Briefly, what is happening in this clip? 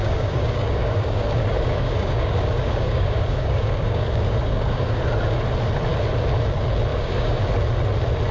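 Steady rushing of wind over the microphone and bicycle tyres on the road while cycling.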